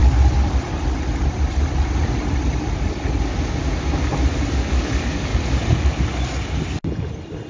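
Low rumble of a tram running away along its track, with wind buffeting the microphone. The sound drops out for an instant near the end and comes back quieter.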